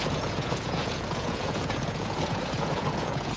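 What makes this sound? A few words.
horse hooves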